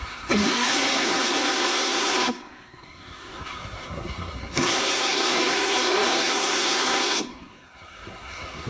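Union Pacific Big Boy No. 4014 steam locomotive's chime whistle sounding two long blasts of several notes at once, the first scooping up in pitch as it opens; two long blasts is the signal that a train is releasing brakes to move off. Steam hisses between the blasts and builds again after the second.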